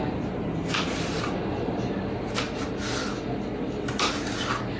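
Kitchen knife cutting potato slabs into fries, the blade knocking on the cutting board three times, about a second and a half apart, the last knock the loudest.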